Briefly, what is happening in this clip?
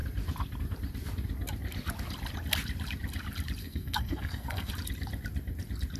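A plate being rinsed by hand in shallow river water: light splashing and trickling as it is dipped and lifted, with scattered sharper splashes, over a steady low rumble.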